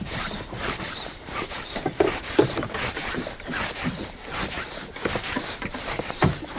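Irregular rustling and light clicks from a fly rod and line being handled in a small boat, with a few sharper knocks, the sharpest at the very end.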